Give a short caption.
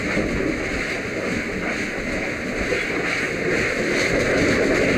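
Water spraying from a fire hose nozzle: a steady rushing hiss.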